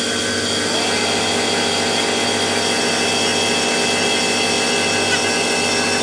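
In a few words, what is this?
air compressor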